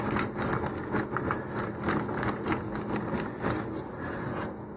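Clear plastic bag crinkling and rustling in irregular crackles as it is handled with balsa wood parts inside; it stops about four and a half seconds in.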